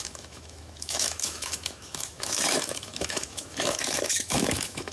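Cellophane wrapper of a football trading-card cello pack crinkling and tearing as it is ripped open by hand. The crackling comes in short bursts, starting about a second in.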